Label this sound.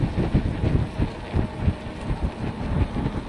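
wind noise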